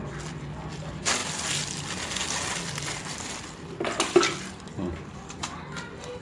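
Plastic sheet crinkling and rustling in a hand as raw meatball dough is pressed onto it, with a few sharper crackles about three and a half seconds in.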